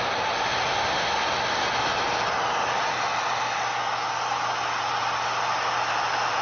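Vidal Sassoon handheld hair dryer running, a steady rushing blow of air with a low steady hum underneath.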